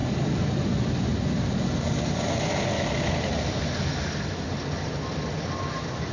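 Automatic tunnel car wash machinery heard from inside the car: a steady, loud mechanical noise, swelling briefly about two and a half seconds in.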